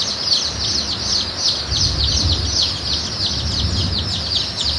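A brooder full of baby chicks peeping continuously: a dense chorus of many overlapping short, high peeps, each sliding downward in pitch, several a second.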